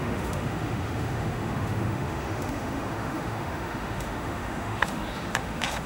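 Outdoor background noise: a steady low rumble, with a few faint high chirps like small birds, and four sharp clicks or taps a little past halfway.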